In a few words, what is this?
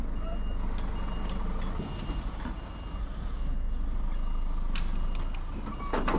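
reversing alarm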